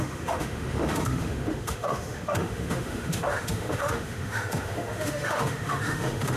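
Knife chopping and cutting through raw tuna on a wooden block: sharp, irregular knocks, several a second at times, over a steady low background rumble.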